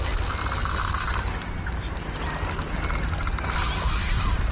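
A spinning reel being cranked on a retrieve. Its gears make a fast, fine rattle for about a second, starting about half a second in, against a steady rumble of wind on the microphone.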